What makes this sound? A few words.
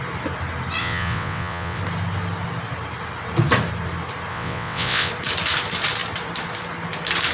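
aluminium foil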